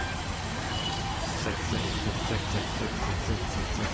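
Steady low rumble and hiss of background noise, with faint indistinct voices in the distance.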